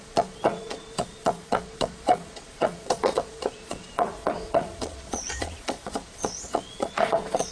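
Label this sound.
knife chopping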